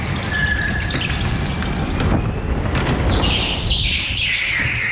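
Go-kart tyres squealing through a corner on a polished indoor track floor, in several short falling screeches in the second half, over the kart's steady low engine drone heard from on board.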